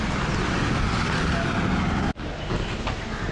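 Street traffic noise: a steady hum of passing vehicles that breaks off abruptly about two and a half seconds in, followed by quieter street noise.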